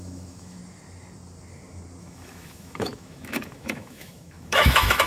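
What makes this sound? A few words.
ATV engine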